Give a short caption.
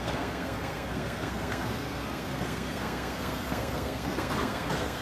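Diesel engines of Kobelco SK200 hydraulic excavators running steadily under digging load, with a few faint knocks of buckets working sand and rock.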